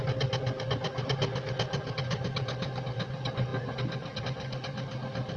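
NEMA 23 stepper motors of a homemade Arduino CNC machine driving the gantry carriage along its rods, making a quick even ticking of roughly eight to ten ticks a second over a steady hum. It starts with a sharp click a moment in.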